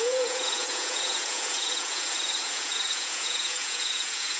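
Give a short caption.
Night ambience.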